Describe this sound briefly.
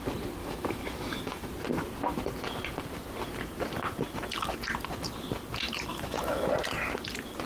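Close-miked mouth sounds of a man biting and chewing a pistachio kulfi ice cream bar: a steady scatter of short wet clicks and smacks.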